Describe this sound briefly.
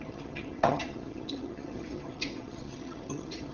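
Metal forks clinking and scraping against salad bowls as two people eat.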